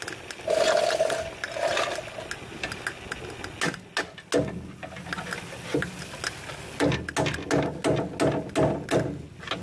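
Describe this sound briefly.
Hammer blows on a steel punch held against a broken, torch-heated shock bolt in the rear shock mount, to drive it out. A few single knocks come first.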